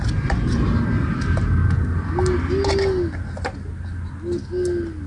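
Low cooing bird calls, two pairs of short calls, over a steady low rumble and scattered sharp clicks.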